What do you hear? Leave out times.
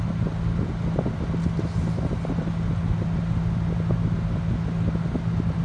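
Road noise inside a moving car's cabin: a steady low hum over an even tyre rumble.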